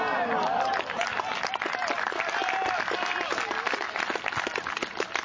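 A small football crowd clapping, with voices calling out over the applause.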